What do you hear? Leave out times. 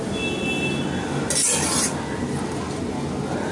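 A kitchen knife knocking and scraping on a wooden cutting board, with bowl clatter: several short bursts of clatter separated by quiet pauses.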